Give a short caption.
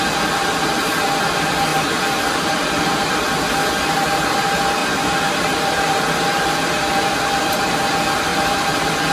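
Steady whir of the cooling fans in rack-mounted network switches, with a steady whine held under it.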